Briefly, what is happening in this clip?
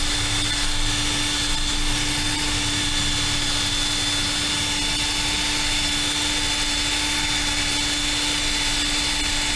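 Electric drill running steadily at speed, spinning a buffing pad against a plastic windscreen to polish out haze and scratches: an even motor whine over a hiss.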